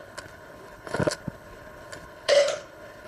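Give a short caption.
Metal spoon clinking and scraping against a metal cooking pot and a china plate while serving out cooked grain.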